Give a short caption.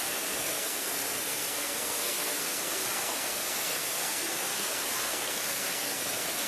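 Ornamental pool fountain jets spraying, a steady rush of water splashing back onto the pool's surface.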